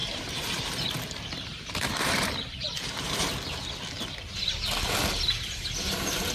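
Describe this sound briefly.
Irregular rustling and scuffing.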